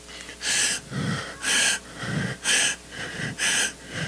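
A man breathing hard close to a handheld microphone: short, hissy breaths in and out, about one a second.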